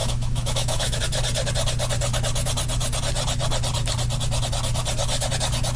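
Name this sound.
colouring on paper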